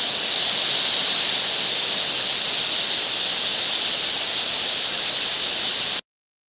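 Heavy rain pouring down in a steady, dense hiss, which cuts off abruptly about six seconds in.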